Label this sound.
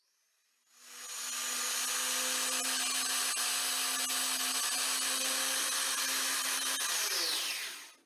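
chain sharpener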